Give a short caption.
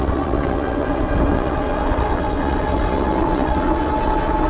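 Sondors Fold X e-bike's electric hub motor whining as the bike rides along, over a steady low rumble.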